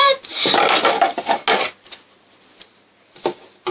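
Handling noise and a light metallic clatter as a pair of scissors is picked up off a wooden floor and yarn is pulled. A brief rising vocal sound comes first. The sound dies away after about two seconds, leaving a couple of soft clicks near the end.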